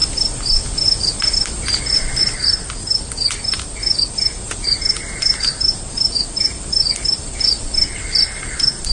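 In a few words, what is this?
cricket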